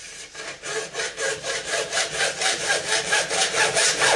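Hand hacksaw cutting through 1-inch PVC pipe in quick, even back-and-forth strokes, starting at once and growing louder over the first second or so.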